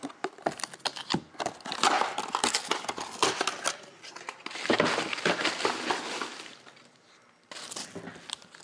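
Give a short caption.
Packaging crinkling and crackling as a sealed trading-card box is cut open and its foil-wrapped card pack handled, with many small clicks and taps.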